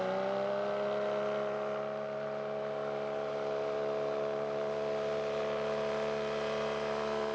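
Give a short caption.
Engine of a motorized hang-glider trike on floats opened up to full throttle for a takeoff from water.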